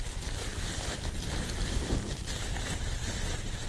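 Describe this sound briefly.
Wind buffeting the microphone in a steady low rumble, with the crinkling rustle of a kite's nylon canopy being rolled up by hand.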